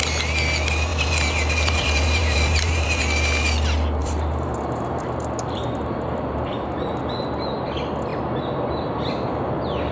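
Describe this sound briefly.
Birds chirping outdoors over a steady background hiss.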